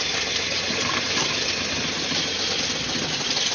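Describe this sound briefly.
1970 Ford Boss 302 small-block V8 in a pickup, heard from inside the cab, running steadily.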